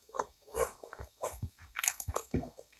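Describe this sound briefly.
Close-miked chewing of dense, sticky yakgwa (Korean honey cookie), with many short, irregular wet mouth clicks and smacks.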